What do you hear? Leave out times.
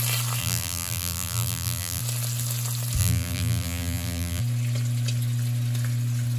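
Slices of pork belly sizzling and crackling as they fry in a nonstick pan, over a steady low hum.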